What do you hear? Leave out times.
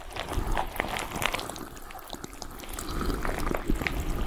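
Close, wet squelching and sticky crackling on a binaural microphone, irregular and continuous, standing in for slimy octopus tentacles massaging the head.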